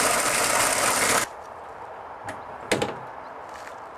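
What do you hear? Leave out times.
Water from a garden hose jetting into an empty plastic wheelie bin.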